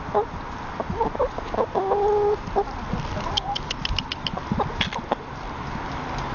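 A flock of free-ranging chickens clucking and calling, with drawn-out hen calls in the first couple of seconds and softer scattered clucks after. A quick run of sharp clicks comes a little past halfway.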